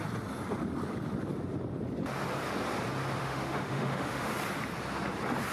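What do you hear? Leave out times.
Wind buffeting the microphone over choppy water splashing and rushing past a boat's hull.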